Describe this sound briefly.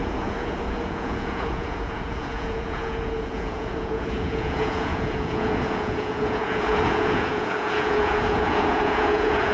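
Boeing 787-9's Rolls-Royce Trent 1000 jet engines running during the landing rollout: a steady rush with a whine that slowly drops in pitch.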